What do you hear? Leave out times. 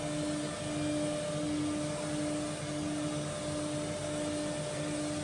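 Four-spindle CNC router cutting MDF panels with dust extraction running: a steady machine whir carrying a strong held tone.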